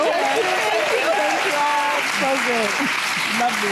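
Studio audience applauding steadily, with laughter and voices over the clapping.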